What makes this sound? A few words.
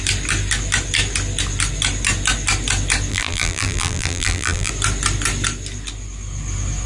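spoon on bowl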